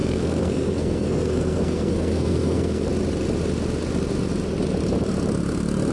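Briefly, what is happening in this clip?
Motorcycle engine running steadily at cruising speed, heard from the rider's own bike as a continuous low hum with little change in pitch.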